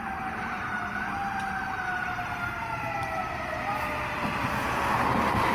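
Fire apparatus siren wailing from a distance, its pitch gliding slowly downward. A car passes close by about five seconds in, with a rush of tyre and engine noise.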